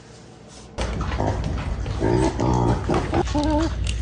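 Pot-bellied pig grunting and eating noisily from a feeding tray, starting about a second in, with a run of louder grunts in the middle and a short wavering call near the end.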